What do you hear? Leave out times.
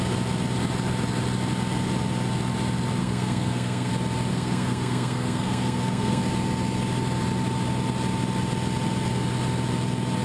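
Steady drone of a light aircraft's engine and propeller, heard from on board in flight, with a faint steady whine riding above it.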